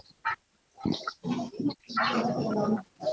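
A person's voice, quiet and without clear words: a few short murmurs and one held, drawn-out hesitation sound about halfway through.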